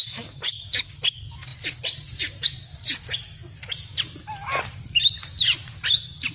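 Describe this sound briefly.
Baby macaque crying.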